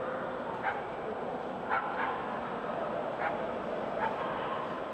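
A small dog yapping: about five short, sharp yaps spread over a few seconds, over the steady hubbub of a large, crowded hall.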